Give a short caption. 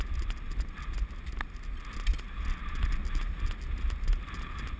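Wind buffeting the microphone with a steady low rumble and uneven jolts from travelling at speed over a rough dirt track.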